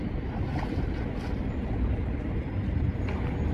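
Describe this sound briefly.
Water splashing from a swimmer doing breaststroke in a pool, under a steady rushing noise with low rumble on the microphone.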